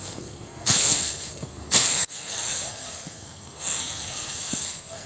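Dry hay being raked off a stack with a metal hay rake: several rustling, hissing swishes, one per stroke.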